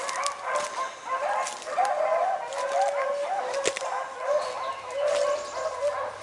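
Several beagles baying together in overlapping, repeated cries: hounds in full cry running a rabbit's scent trail.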